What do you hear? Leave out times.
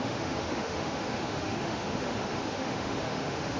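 Small waterfall pouring over a rock ledge into a pool: a steady rush of falling water.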